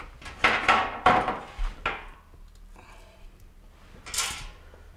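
Handling noise from the refrigerator's removed rear access cover and parts being moved on a wood floor: a burst of clattering knocks about half a second in, then a short scrape near the end.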